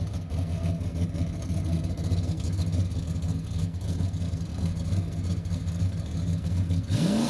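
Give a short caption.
Drag-racing Camaro's engine idling steadily on the starting line.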